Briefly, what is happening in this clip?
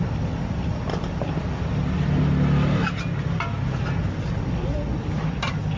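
Steady low hum with four sharp metallic clicks spread through it, from hand tools crimping and cutting a refrigerator's copper charging tube.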